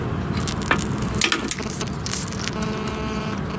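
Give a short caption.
A few light metallic clicks and taps as the drain screw in an outboard motor's gearcase is loosened with a screwdriver and turned out by hand.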